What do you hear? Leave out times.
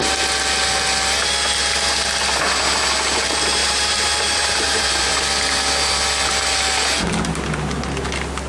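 A run of light clicks and knocks.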